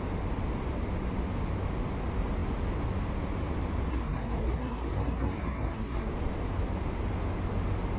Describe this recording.
Norway, Oslo, Oslo opera house, Air Conditioning, Den Norske Opera & Ballett, Binaural